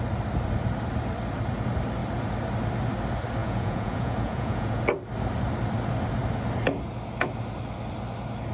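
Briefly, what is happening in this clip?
A steady low mechanical hum, such as a motor or engine running, growing slowly louder, with scattered knocks and clicks.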